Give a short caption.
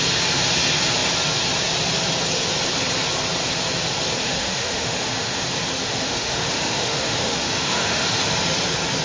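Boeing 777-200ER's twin jet engines running steadily while the airliner taxis.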